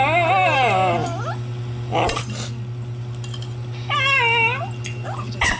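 A pet animal making high, wavering calls: a long one at the start and a shorter one about three and a half seconds in. Two sharp knocks break in, the louder one near the end, over a steady low hum.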